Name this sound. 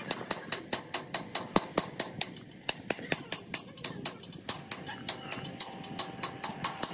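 metal tapping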